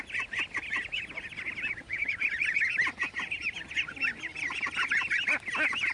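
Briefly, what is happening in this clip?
A flock of young Ancona and Golden Cascade ducks calling all at once: a dense, continuous chorus of high peeping calls.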